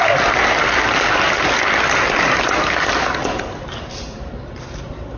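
Audience applauding, with one whooping cheer right at the start. The clapping dies away about three seconds in.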